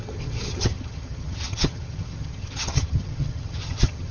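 Magic: The Gathering cards being slid one at a time from one hand-held stack onto another: faint, short papery swishes about once a second.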